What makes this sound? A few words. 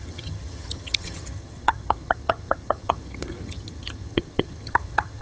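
tongue click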